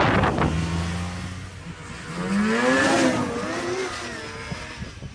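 Vintage Ski-Doo snowmobile's two-stroke engine running, then revving up as the sled pulls away, its pitch rising and then falling as it moves off. It opens with a loud rushing noise.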